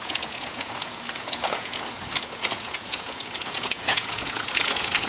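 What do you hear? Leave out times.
Hard plastic wheels of a child's toy tricycle rolling over rough asphalt: a continuous crackling rattle of small clicks.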